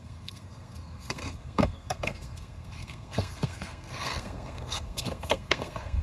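Footsteps and scattered light clicks and knocks close to the microphone, over a steady low rumble.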